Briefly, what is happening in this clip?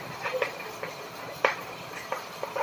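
Chalk tapping and scraping on a blackboard as text is written: a string of short, irregular clicks.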